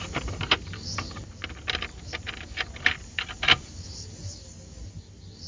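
Hands working small controls in a vehicle cab: a run of sharp, irregular clicks and light rattles that stops about four seconds in.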